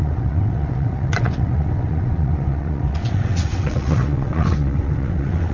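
Steady low hum inside a parked electric car's cabin, with a few faint clicks.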